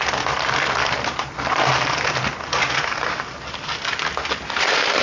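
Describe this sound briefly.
Plastic crinkling as a long strip of sealed clear bags of diamond painting drills is unfolded and handled.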